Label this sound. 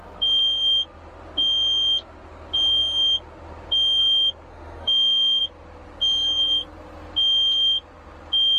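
excavator alarm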